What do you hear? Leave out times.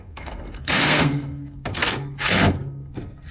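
Hand tools and metal parts being worked on a steel equipment cabinet: scattered clicks and knocks.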